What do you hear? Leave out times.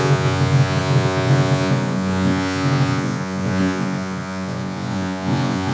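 Polaris Indy snowmobile's two-stroke engine running under way, its pitch rising and falling again and again as the throttle is opened and eased off.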